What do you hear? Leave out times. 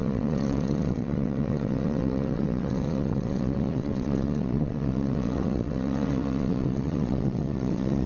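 Vespa GTV 300 scooter's single-cylinder four-stroke engine running under way.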